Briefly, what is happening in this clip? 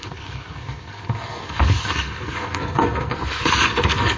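Hard plastic clicks, knocks and rubbing as the grey plastic top collar of a BiOrb Air 60 is handled and worked down onto its acrylic sphere.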